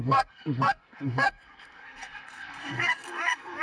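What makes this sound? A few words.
goose honks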